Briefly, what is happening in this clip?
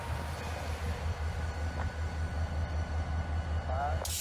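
Florida East Coast Railroad diesel locomotive engine running with a steady low, pulsing rumble.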